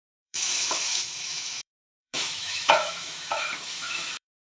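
Chopped vegetables sizzling in hot oil in a kadhai while a spatula stirs them, with a few short scrapes of the spatula against the pan. The sound cuts out to dead silence three times, briefly each time.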